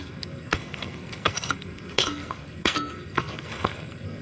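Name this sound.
hoe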